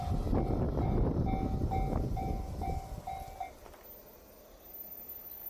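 A Japanese level-crossing alarm beeps about twice a second and stops about three and a half seconds in. Under it, the rumble and wheel clicks of a passing electric train fade away.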